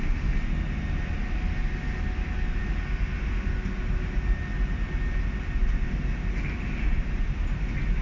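Steady roar and hum of a parked airliner's ground machinery heard at the aircraft door, with a faint steady whine over a low rumble. The sound cuts out for an instant just after the start.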